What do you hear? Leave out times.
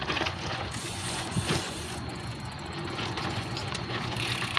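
Mountain bike rolling over a rough, rocky dirt trail: a steady rushing noise of tyres on the ground, with scattered rattles and knocks as the bike jolts over bumps.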